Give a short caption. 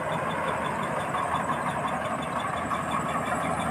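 Tracked rice combine harvester running under load while cutting and threshing standing rice: a steady engine and machinery drone that grows gradually louder as the machine comes closer.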